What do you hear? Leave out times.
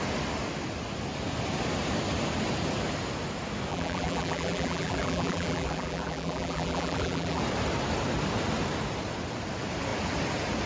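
Fast mountain river rushing over boulders in white-water rapids.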